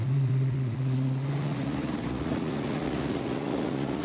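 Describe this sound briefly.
Lifted Chevy K5 Blazer's engine running steadily under load as the truck crawls up steep slickrock.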